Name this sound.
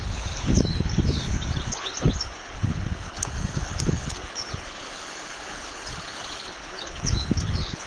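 wind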